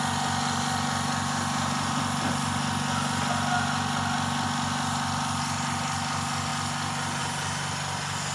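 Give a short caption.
Air compressor running steadily with a fast, even pulse, under the hiss of compressed air and paint from a gravity-feed spray gun.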